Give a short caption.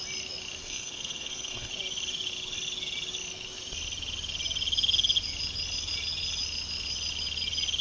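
Night insects chirping in steady repeating trills.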